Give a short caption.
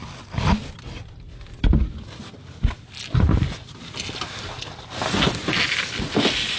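Scattered knocks, thumps and scraping from someone moving around beneath a car.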